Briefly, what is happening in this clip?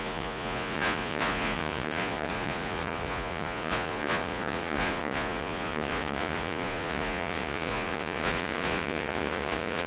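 Passenger train rolling along the track, heard from aboard a coach: a steady rumble with repeated clicks of the wheels crossing rail joints.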